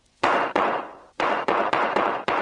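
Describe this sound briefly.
Tank cannon fire: a rapid series of about a dozen sharp blasts, some close together, each dying away quickly.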